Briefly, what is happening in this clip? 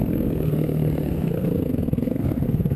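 Off-road motorcycle engine under load, revving up and down as the rider works the throttle and shifts, heard close from the rider's own helmet camera.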